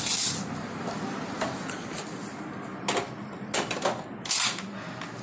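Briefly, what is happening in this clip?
Handling of a homemade spring airsoft SVD Dragunov rifle.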